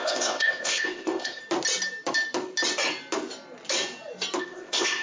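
Kitchen pots and pans beaten with a wooden spoon as makeshift percussion: a quick clanging rhythm of about four strikes a second, the metal ringing between hits.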